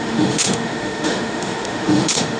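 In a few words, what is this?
laser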